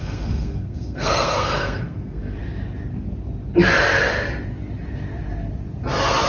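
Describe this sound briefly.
A woman breathing hard from exertion.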